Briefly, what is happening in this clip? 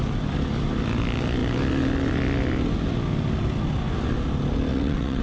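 Husqvarna 300 two-stroke dirt bike engine running hard on a trail ride, its pitch rising and falling over and over as the throttle is worked, heard close from the rider's helmet camera.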